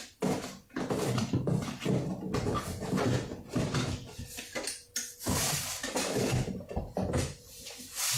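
Items being shifted and packed inside a large cardboard box: irregular knocks, scrapes and rustles, with two longer rustling scrapes about five and eight seconds in.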